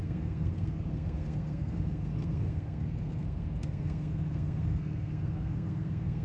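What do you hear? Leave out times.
Car's engine and tyre noise heard inside the cabin while cruising at around 80–90 km/h: a steady, unchanging low hum.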